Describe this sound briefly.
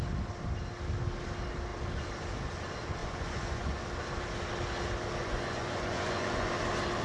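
BNSF double-stack container freight train rolling by with a steady low rumble.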